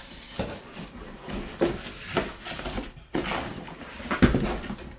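A new CV axle being unpacked from its long cardboard box: rustling wrap and scraping cardboard, broken by several knocks as the box and axle are shifted, the loudest a little over four seconds in.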